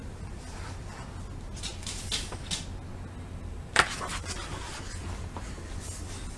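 A picture book's paper pages being handled and turned: a few soft rustles, then a sharp sudden sound about four seconds in as the page turns over, followed by a few small ticks.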